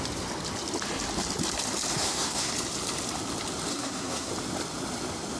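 Steady rushing of water spilling over a small weir into a shallow river, with light splashing as a husky runs through the shallows.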